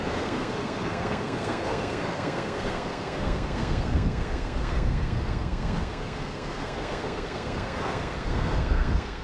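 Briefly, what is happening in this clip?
Freight train cars rolling past on the rails, a continuous noise of steel wheels on track, with wind gusting on the microphone.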